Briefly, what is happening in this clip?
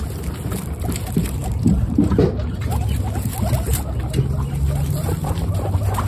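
Several guinea pigs shuffling through straw and sniffing right at the microphone, a dense patter of rustling and small clicks with a few sharper knocks.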